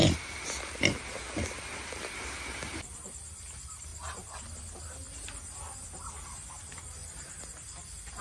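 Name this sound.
pig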